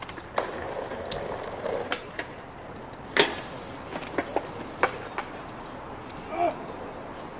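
Skateboard wheels rolling on concrete, then a sharp crack about three and a half seconds in and a run of knocks and clatters as a failed frontside boardslide throws the skater off and the board and rider hit the ground.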